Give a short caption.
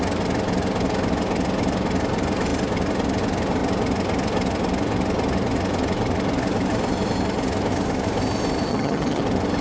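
Diesel engine of a Baldwin DS-4-4-1000 switcher locomotive running steadily as it pulls a string of tank cars, heard close beside its long hood, mixed with the rumble of wheels on rail.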